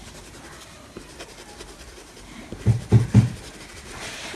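Black oil pastel scratching and rubbing on sketchbook paper, faint, with three dull low thumps in quick succession a little after two and a half seconds in.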